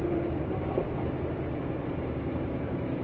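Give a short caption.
Mercedes-Benz O 405N2 city bus under way.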